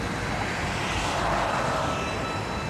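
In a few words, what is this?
city ambience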